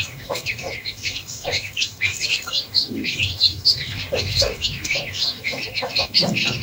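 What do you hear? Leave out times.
A brood of francolin (teetar) chicks peeping, faint, many short high chirps overlapping in a steady stream.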